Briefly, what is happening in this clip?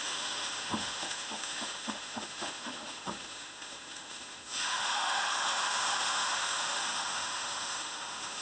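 Malpua batter sizzling as it fries in hot oil in a shallow pan, the hiss slowly fading as the cake sets.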